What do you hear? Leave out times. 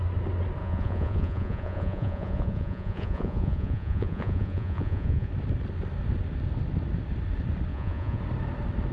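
Metroboard electric skateboard riding along, its motor whining as it goes.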